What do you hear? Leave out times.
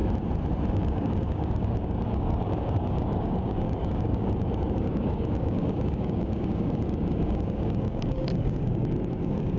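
Steady low rumble of a Dodge Charger moving slowly, its engine and road noise heard from inside the cabin.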